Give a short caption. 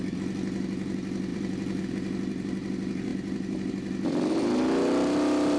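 Honda CB750's air-cooled inline-four running on a stand with fiberglass-wrapped baffle inserts in its exhaust: a steady idle.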